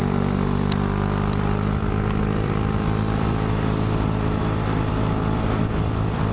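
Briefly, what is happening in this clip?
Honda Grom MSX125's single-cylinder four-stroke engine under way through an aftermarket dual-outlet full exhaust.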